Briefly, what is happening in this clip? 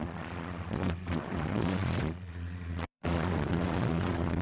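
Snowmobile engine running steadily under way, with heavy wind buffeting the phone's microphone.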